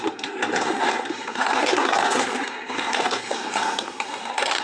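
Toy trains and wooden blocks clattering and scraping on a wooden table as they are pushed and handled by hand, with many small irregular knocks and clicks.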